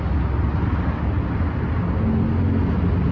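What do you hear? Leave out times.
Low, steady engine rumble of a motor vehicle.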